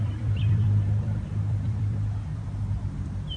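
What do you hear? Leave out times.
A steady low hum.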